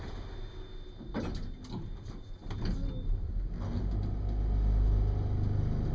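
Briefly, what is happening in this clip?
Passenger lift doors shutting with a few knocks and clatters.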